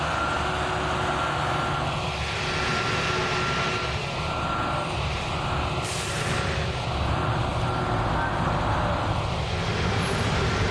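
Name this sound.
bus engine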